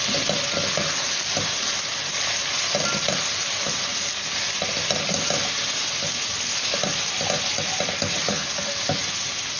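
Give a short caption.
Diced cabbage, capsicum, carrot and chicken sizzling in hot oil in a non-stick pan, stirred with a spatula in quick, irregular scraping strokes over a steady sizzle.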